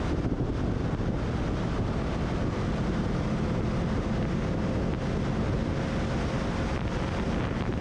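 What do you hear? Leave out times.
Loud, steady wind rush on the microphone of a moving motorcycle, with the engine's drone faintly underneath.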